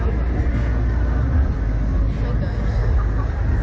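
Steady wind rumble buffeting the onboard camera microphone of a Slingshot reverse-bungee capsule as it swings through the air, loud and unbroken.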